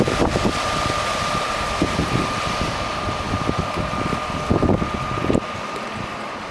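Wind buffeting the microphone, with a rushing noise and low gusty thumps. A thin, steady high-pitched whine comes in about half a second in and holds at one pitch almost to the end.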